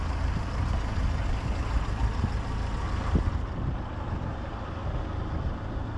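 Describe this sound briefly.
The 1932 Ford Model B's four-cylinder engine idles steadily as it warms up on a cold day.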